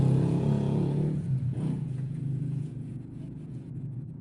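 An engine running nearby with a steady low hum, louder for the first three seconds and then settling to a lower level.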